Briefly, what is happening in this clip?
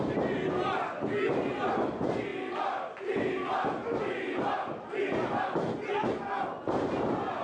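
Small crowd yelling and cheering, many voices shouting over one another.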